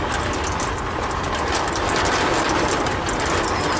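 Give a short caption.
Water poured from a small bucket into a miniature concrete mixer's drum.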